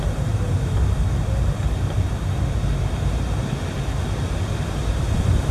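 Wind rumbling steadily on the microphone, a low, even noise.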